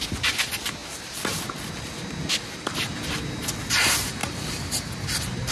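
Tennis rally on a green clay court: a few sharp pops of ball strikes and bounces, the loudest about a second in, with tennis shoes scuffing on the gritty clay and a longer slide about three and a half seconds in.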